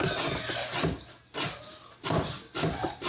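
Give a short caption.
Chef's knife chopping a thin carrot into rounds on a plastic cutting board: a dozen or so sharp taps at an uneven pace.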